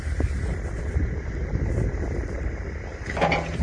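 Tractor engine running at idle, a steady low rumble, with a few faint clicks over it.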